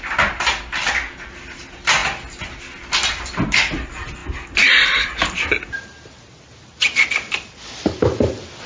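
Knocks and rattles of a puppy climbing on a plastic baby gate, several separate strokes with the loudest about four and a half seconds in. After a short lull come a few more clicks and some low thumps.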